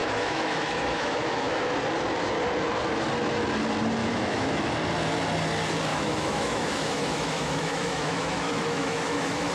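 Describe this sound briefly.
A field of dirt late model race cars' V8 engines running hard at racing speed, many engines at once blending into one steady, loud drone.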